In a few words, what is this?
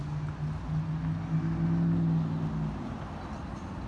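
car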